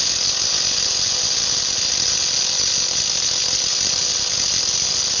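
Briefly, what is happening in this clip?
A 4-inch angle grinder dry-cutting into a granite countertop slab, with a vacuum sucking up the dust at the blade.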